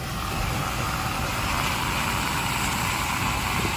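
Steady hiss of a pot of fresh tomato sauce cooking on the stove, building over the first second or so and then holding even.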